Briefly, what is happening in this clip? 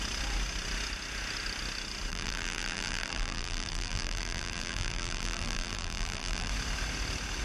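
RT8 kart's 390cc single-cylinder four-stroke engine running at racing speed, heard onboard.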